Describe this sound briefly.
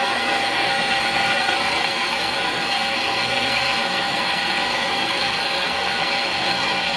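A CNC-converted E1N metal lathe running steadily under power, its gearing giving a constant whine of several steady tones, while the tool turns a rounded, hemispherical end on the spinning bar.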